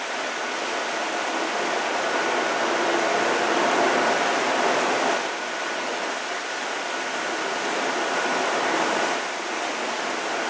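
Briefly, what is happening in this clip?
Steady rush of water and wind from a moving boat, with a faint steady engine hum underneath.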